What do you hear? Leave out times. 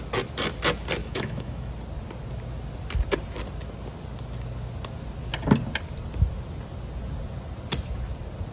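Light clicks and crinkles of a flexible covering sheet being handled and trimmed with a utility knife at a work table.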